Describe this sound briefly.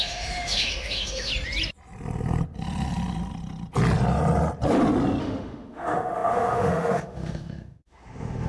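A string of different animal calls.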